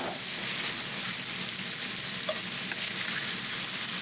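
Meatballs sizzling steadily in hot grease in a cast-iron skillet, with a wooden spatula scraping and moving them around the pan.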